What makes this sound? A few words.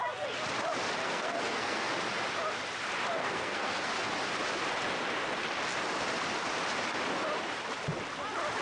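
ocean waves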